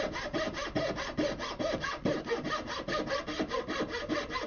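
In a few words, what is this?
saw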